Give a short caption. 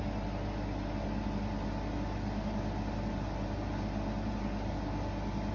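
Skid steer engine running steadily, driving a hydraulic cement mixer attachment that is churning cob (wet clay and straw).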